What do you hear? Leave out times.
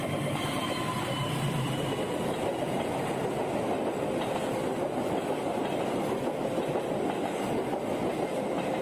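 A passenger train hauled by a CC206 diesel-electric locomotive passing close by, with a steady loud rumble and wheel clickety-clack over the rails. A level-crossing warning alarm sounds throughout in alternating low and high tones.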